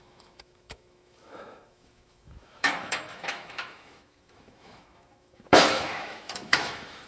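Heavy metal compartment door on a manure vacuum machine being handled, with a clank about three seconds in, then swung shut with a louder bang near six seconds that rings on for over a second.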